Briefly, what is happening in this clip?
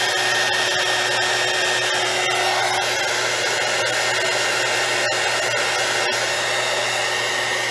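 Handheld electric hot-air blower running steadily, its whine drifting up and down a little, heating the wet resin to spread it over the table top.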